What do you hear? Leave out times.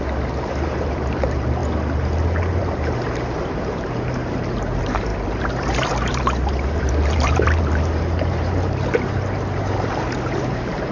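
Shallow river water flowing and rippling over rocks: a steady rush with occasional brief splashes.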